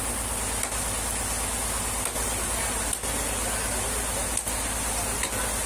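A steady engine drone runs throughout, with a strong low hum. Over it come a few short, sharp knocks at irregular intervals as a machete chops at rotten wood in a trembesi slab.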